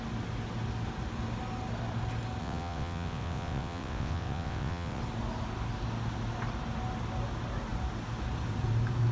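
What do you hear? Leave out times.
Elevated subway station ambience: a steady low rumble of trains and traffic on the tracks and street around the platform.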